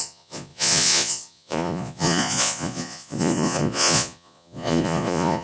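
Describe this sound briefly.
Cordless power driver run in about six short bursts, backing out the bolts that hold a steel split-rim mini bike wheel hub together, with the metal of the rim and bolts clinking.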